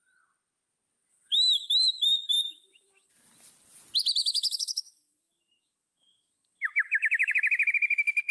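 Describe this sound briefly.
White-rumped shama singing a string of short, varied phrases separated by brief pauses: clear whistles, fast trills, rapid repeated notes and a few sharply rising glides.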